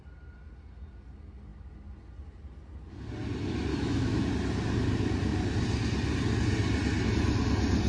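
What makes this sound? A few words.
train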